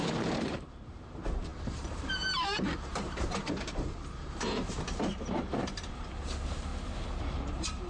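A fire engine's equipment compartment being worked: a roller shutter rattling open at the start, then gear knocking and clattering as tools and extinguishers are handled. The truck's engine hums low underneath throughout.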